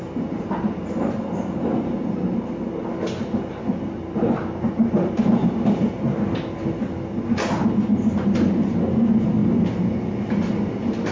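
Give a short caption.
Mugunghwa passenger train heard from inside the coach while running: a steady rumble of wheels on the rails, broken by sharp clacks as the wheels pass over the track.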